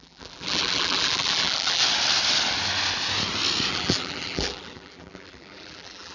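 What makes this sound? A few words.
ground spinner firework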